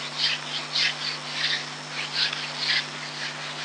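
Whiteboard eraser rubbing across the whiteboard in short, faint swishing strokes, about two a second.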